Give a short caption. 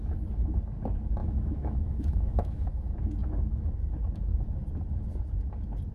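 Inside a 2011 Subaru Outback driving down a rough gravel road: a steady low road rumble with tyres crunching over stones and scattered knocks and rattles.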